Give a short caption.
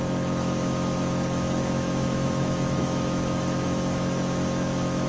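Steady electrical hum of a running egg incubator: several fixed tones over a faint hiss.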